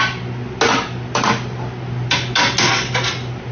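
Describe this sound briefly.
Metal parts and hand tools clinking and clacking at an ATV's rear hitch while a tow-strap mount is fitted: about a dozen sharp, irregular metallic clicks, over a steady low hum.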